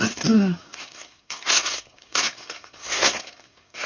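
Dry, crunchy autumn leaves crinkling as they are handled and pressed onto a paper page, in several short bursts. There is a brief hum of a voice about half a second in.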